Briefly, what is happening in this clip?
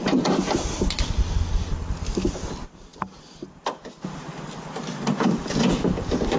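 Hands working inside a Toyota Yaris door cavity on the door lock mechanism: irregular clicks, knocks and rattles of metal parts, rods and clips, with low rumbles between them.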